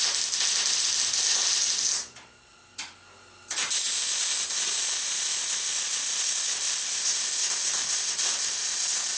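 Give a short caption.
MIG welding arc crackling and hissing on steel in three runs.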